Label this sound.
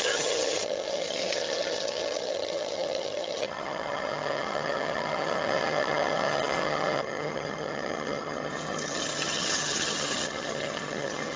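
frying bacon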